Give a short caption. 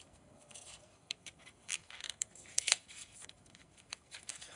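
Plastic packaging crinkling and tearing in handled bursts as cosmetic items are unwrapped, with a few sharp clicks of items being set down.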